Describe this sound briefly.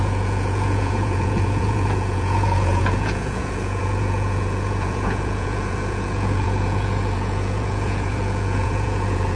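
Diesel engines of a backhoe loader and a tractor idling steadily.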